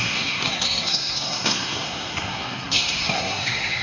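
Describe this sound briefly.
Basketball game sounds on an indoor hardwood-style court: the ball bouncing and short, high-pitched sneaker squeaks on the floor, repeating throughout.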